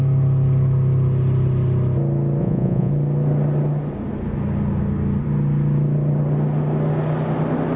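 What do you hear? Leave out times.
A 2017 Subaru STI's turbocharged 2.5-litre flat-four running through catless downpipes and a muffler-deleted, near straight-pipe exhaust, heard from inside the cabin.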